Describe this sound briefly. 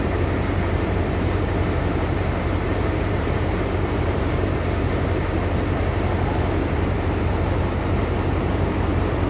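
Alsthom diesel-electric locomotive No. 4305 running with a low, rhythmic throb.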